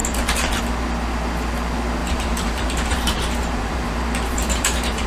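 Typing on a computer keyboard: faint, scattered keystrokes in short clusters, over a low steady hum.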